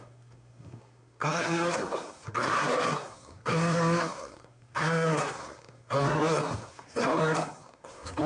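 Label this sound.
blender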